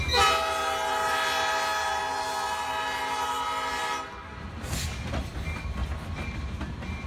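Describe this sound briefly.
Air horn of a passing EMD GP40-2 diesel freight locomotive sounding the grade-crossing signal: long, long, short, long, over the low rumble of the running diesel. After the last blast the freight cars' wheels clatter steadily along the rails.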